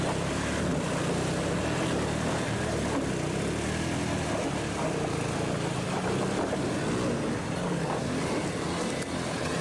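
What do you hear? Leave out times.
Off-road motorcycle engines running and revving, their pitch rising and falling a few times, over a loud steady rushing noise.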